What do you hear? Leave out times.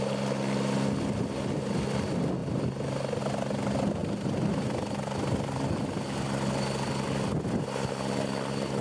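Kazan Ansat helicopter landing, its twin turboshaft engines and rotor running with a steady low rotor beat and a high turbine whine.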